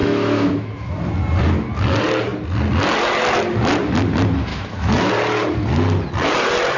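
Monster truck engine revving hard in repeated bursts of full throttle, its pitch rising and falling with each surge, as the truck launches over a row of crushed cars.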